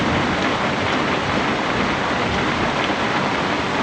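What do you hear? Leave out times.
Steady rain falling on trees, leaves and surfaces outside, an even hiss.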